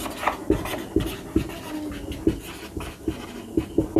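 Marker pen writing on a whiteboard: faint, irregular short strokes and taps as letters are written.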